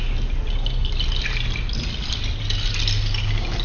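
Soft, sparse clicking and rattling, scattered irregularly, over a faint steady low hum that grows a little stronger about halfway through.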